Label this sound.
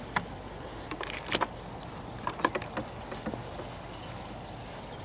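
water splash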